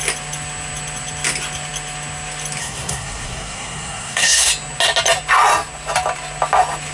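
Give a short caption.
Metal barbecue parts clinking, rattling and scraping as the legs are handled and fitted into the bowl during assembly.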